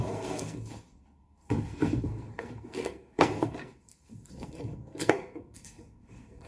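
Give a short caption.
Wood handling noises.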